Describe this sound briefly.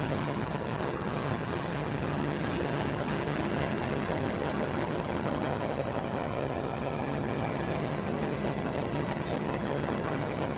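Freight cars of a long CN train rolling past, steel wheels running on the rails with a loud, steady noise that keeps up without a break.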